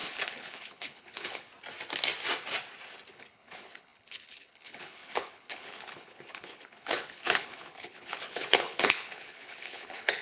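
Packing material crinkling and rustling in irregular bursts as a mail-order plant is unwrapped from its packaging, with a quieter pause about four seconds in.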